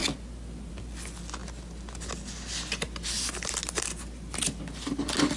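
Trading card being slid into a soft plastic penny sleeve and handled: faint, brief crinkles and rustles of thin plastic against card stock, a few of them scattered through.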